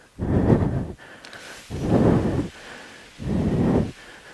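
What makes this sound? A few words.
breathing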